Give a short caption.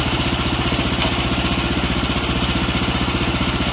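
The 14 hp gas engine of a Woodland Mills HM126 portable sawmill running steadily, not cutting.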